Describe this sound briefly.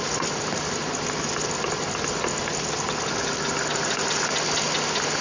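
Cicadas singing: a continuous high buzz that pulses rapidly and evenly.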